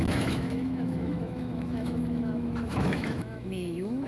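Inside a moving city bus: the engine's steady hum with road noise.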